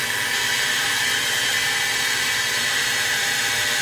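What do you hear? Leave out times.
Band saw running and cutting a curve through a thick mahogany block, a steady machine hum under the noise of the blade in the wood.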